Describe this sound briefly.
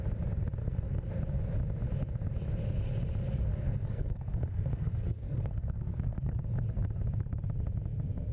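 Sea-Doo GTX 260 iS Limited personal watercraft running at speed, its supercharged Rotax three-cylinder engine and jet drive making a steady, loud drone over the rush of water.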